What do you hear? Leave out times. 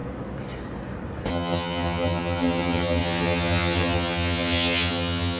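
Diesel locomotive hauling a freight train of tank wagons through a station.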